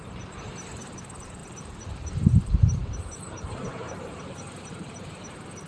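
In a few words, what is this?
insect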